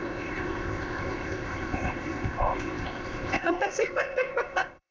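Baby laughing in a quick run of about eight "ha-ha-ha" bursts near the end, over a steady background hum, with a couple of soft knocks before the laughter.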